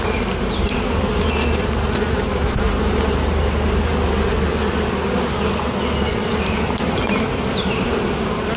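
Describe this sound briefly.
Honey bees buzzing in a steady, even hum, the sound of a calm colony on an open hive frame.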